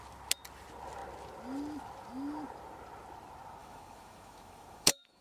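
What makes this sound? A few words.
air rifle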